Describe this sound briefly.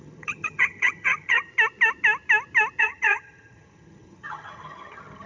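Hen-turkey yelps from a diaphragm mouth call.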